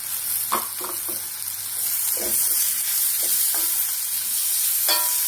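Chopped tomatoes and onions sizzling in oil in a steel kadai while a steel ladle stirs them, scraping and clinking against the pan several times. The sharpest clinks come about half a second in and about four and a half seconds in.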